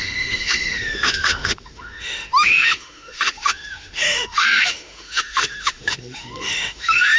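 People screaming and laughing in high-pitched bursts, with excited calls that rise and fall. For the first two seconds a steady high whine runs over a low rumble, then both stop suddenly.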